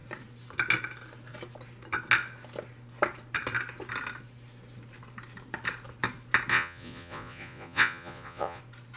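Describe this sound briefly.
Hardened chocolate peanut-cluster candies being pushed out of a silicone mold and dropped onto a ceramic plate.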